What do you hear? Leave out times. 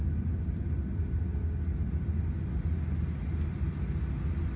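Cabin noise of a Boeing 737-700 taxiing, heard from a window seat beside the wing: its CFM56-7B turbofan engines running at taxi power, a steady low rumble with a faint steady whine above it.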